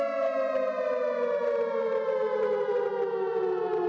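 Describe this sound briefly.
Loud bass-boosted siren wailing. It holds a steady pitch.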